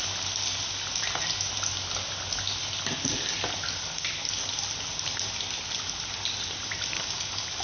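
Cubed potatoes deep-frying in hot oil in a wok: a steady sizzle with many small scattered crackling pops.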